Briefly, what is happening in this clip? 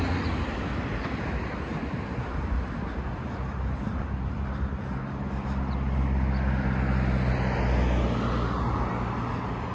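Street traffic.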